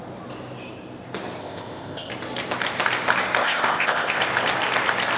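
A single sharp hit about one and a half seconds in, then spectators in a badminton hall clapping, the applause starting about two and a half seconds in and growing louder.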